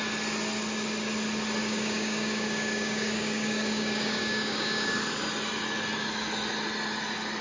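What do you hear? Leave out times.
Xiaomi Mop 2 robot vacuum cleaner running as it cleans the floor: a steady motor-and-fan hum with one low held tone over an even hiss.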